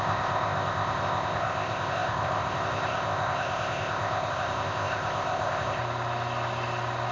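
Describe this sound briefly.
Small benchtop metal lathe motor running with a steady hum, spinning a leather cue tip. A few short scratchy sandpaper strokes come first.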